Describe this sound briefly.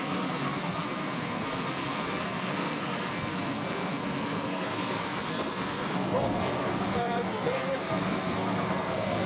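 Crane truck's engine running steadily, as a continuous even noise, with faint voices now and then.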